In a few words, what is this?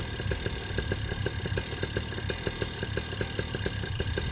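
paramotor engine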